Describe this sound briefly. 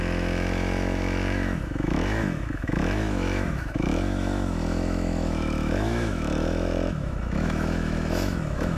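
Dirt bike engine revving up and down as it is ridden over rough ground, with rattles and knocks from the bike bouncing.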